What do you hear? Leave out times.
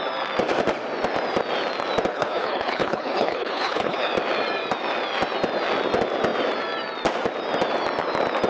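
Dense fireworks: a continuous crackle of firecrackers and bangs.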